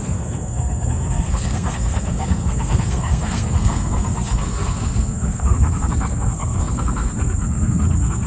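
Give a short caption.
Two German shepherds panting hard as they tug on a rope ball toy between them.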